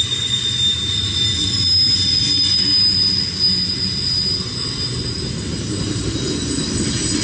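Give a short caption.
Double-stack intermodal freight cars rolling past: a steady rumble of steel wheels on rail.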